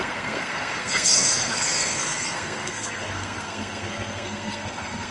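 Bimo 102 crawler rice combine harvester running and creeping along on its tracks: a steady engine-and-machinery rumble with a brief high hiss about a second in.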